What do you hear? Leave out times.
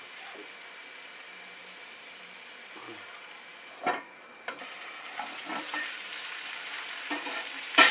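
Masala-coated small fish sizzling steadily in oil in an iron kadai.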